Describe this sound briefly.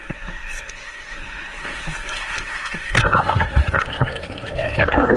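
A freediver going into the sea.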